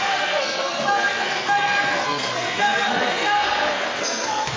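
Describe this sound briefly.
Basketball game in a gym: a ball bouncing on the hardwood floor, sneakers squeaking in short chirps, and spectators' voices throughout.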